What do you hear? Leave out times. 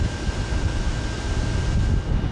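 Gusty wind from an approaching thunderstorm buffeting the microphone.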